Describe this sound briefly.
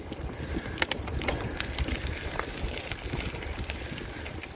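Riding noise from a bicycle.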